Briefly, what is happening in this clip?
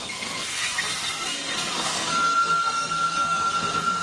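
Small steam saddle-tank locomotive and carriage passing close by, steam hissing over the run of wheels on the rails.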